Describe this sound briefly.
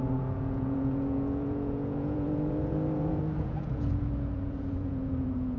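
Porsche 911 Carrera S's 3.0-litre twin-turbo flat-six heard from inside the cabin on a track lap.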